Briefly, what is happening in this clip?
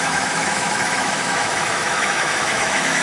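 Philips SL 202 front-loading washing machine running, its drum turning the laundry.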